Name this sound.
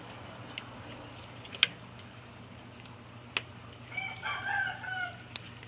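rooster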